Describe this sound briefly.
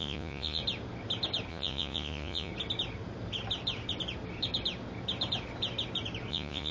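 Automaton singing bird in a c.1870 Japy Frères carriage clock, its bellows-blown whistle giving high, rapid chirping trills.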